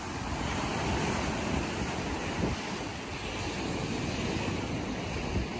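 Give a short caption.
Small waves breaking and washing up a sand and pebble shore in a steady surf wash that swells and eases, with wind buffeting the microphone.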